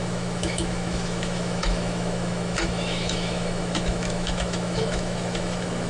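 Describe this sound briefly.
Computer keyboard keys tapped sporadically, single keystrokes and short runs, as a bone name is typed. A faint steady low hum lies underneath.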